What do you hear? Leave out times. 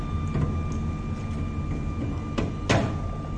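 A PET-bottle filament maker (filament extruder with a motor-driven spool winder) running: a steady motor hum with a thin, constant high tone.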